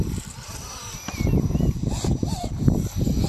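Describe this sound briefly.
RC rock crawler working its way over rock: uneven scraping, rubbing and grinding of tyres and chassis on stone, rising and falling in fits.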